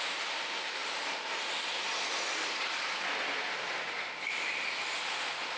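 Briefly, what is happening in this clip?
Radio-controlled short course truck running on an indoor dirt track: a steady, dense drive and tyre noise.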